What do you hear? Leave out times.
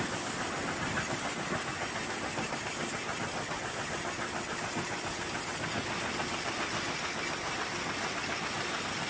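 Wooden coffee stirrer punching machine running, punching stirrers out of wood veneer sheets with a fast, steady clatter. The punched wooden stirrers rattle as they fall out onto the chute.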